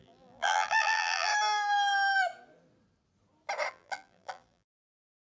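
Rooster crowing once, a loud call of about two seconds starting about half a second in, followed by three short clucks.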